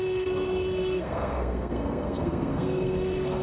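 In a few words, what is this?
vehicle horn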